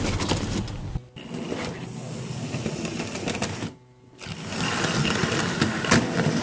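Model railway locomotive running with passenger coaches on the track: a small electric motor whirring and wheels ticking and clattering over the rails. It drops out briefly about three and a half seconds in and for about a second near the end.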